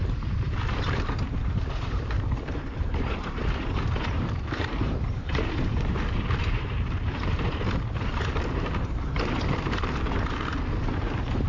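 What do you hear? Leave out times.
Mountain bike descent heard through a bike- or rider-mounted camera: wind buffeting the microphone as a steady deep rumble, with the rattle and repeated knocks of the bike over rough trail.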